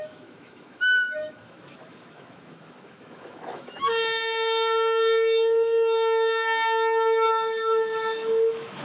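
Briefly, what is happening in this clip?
WAP4 electric locomotive's air horn sounding as it approaches.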